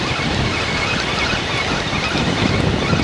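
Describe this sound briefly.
Wind buffeting the microphone, over the steady wash of small surf breaking on the beach.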